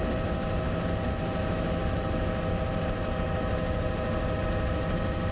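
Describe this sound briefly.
Helicopter in flight heard from inside the cabin: a steady engine whine made of several constant tones over a loud low drone.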